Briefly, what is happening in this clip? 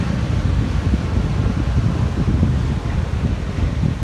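Wind buffeting the microphone: a rough, fluttering low rumble that rises and falls.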